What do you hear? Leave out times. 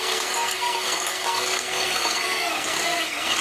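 Electric hand mixer whipping white cake frosting in a glass bowl.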